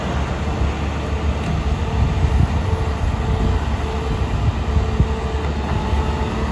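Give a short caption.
2015 Caterpillar M318F wheeled excavator running, its diesel engine and hydraulics working as the boom, stick and bucket are moved, with a steady whine that breaks off and returns.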